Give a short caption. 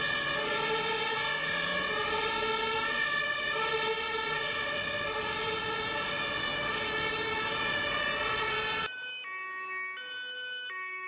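German fire engine two-tone sirens (Martinshorn) sounding, stepping back and forth between a high and a low note, with two sirens overlapping out of step for a long stretch.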